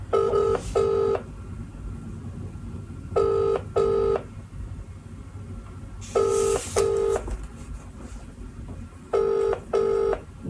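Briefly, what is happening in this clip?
British double-ring telephone ringback tone heard through a phone's loudspeaker while an outgoing call waits to be picked up: two short rings.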